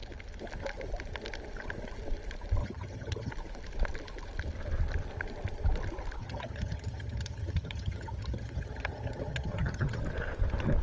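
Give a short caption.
Muffled underwater water movement, an irregular low rumble and sloshing as heard from inside a GoPro's waterproof housing while snorkelling.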